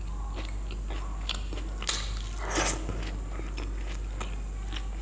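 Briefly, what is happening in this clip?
Close-up eating sounds of Indian street-food chaat.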